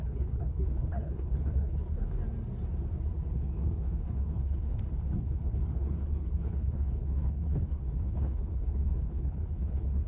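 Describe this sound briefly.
Lada Niva's engine and road noise heard from inside the cabin while driving, a steady low drone that holds an even level.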